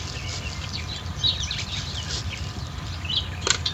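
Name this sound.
bird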